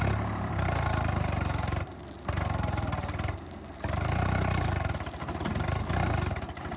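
Swaraj 855 FE tractor's three-cylinder diesel engine revving hard under load in three long bursts, easing off briefly about two and three and a half seconds in. The tractor is straining to pull a stuck, loaded trailer out of soft ground.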